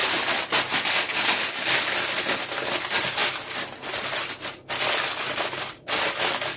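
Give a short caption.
Aluminium foil crinkling and crackling almost without pause as hands fold and scrunch it tightly into a parcel.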